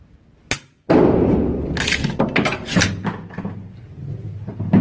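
A gunshot just after a second in, loud and sudden, echoing and dying away inside an indoor range, with a sharp click just before it. Scattered lighter clicks and knocks follow, and another sharp crack comes near the end.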